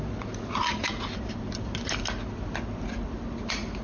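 AA batteries being fitted into a plastic battery box, giving a few short sharp clicks and rattles of plastic and metal, the loudest near the end.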